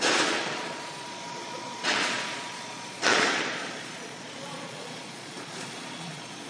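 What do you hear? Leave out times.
Senco DuraSpin autofeed screwdriver driving screws through a steel beam into timber.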